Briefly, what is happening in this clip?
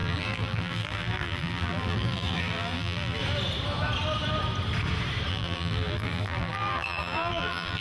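Basketball being dribbled on a hardwood gym floor during play, with sneakers squeaking in short bursts as players cut and run, and the voices of players and spectators calling out.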